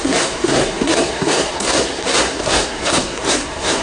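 Professional-grade nail file rasping back and forth over the thin sheet-metal edge of a wooden craft shape, in faint, even strokes about twice a second, smoothing the sharp metal edge down.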